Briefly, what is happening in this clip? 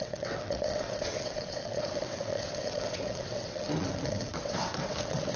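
Copper(II) nitrate solution boiling down in a glass test tube over an alcohol lamp flame.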